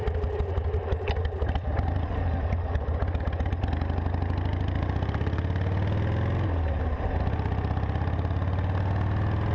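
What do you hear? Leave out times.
Harley-Davidson Sportster XL883's air-cooled V-twin engine running steadily while the motorcycle is ridden.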